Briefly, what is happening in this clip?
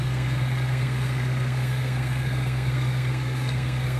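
Septic pump truck's engine running steadily with a low hum.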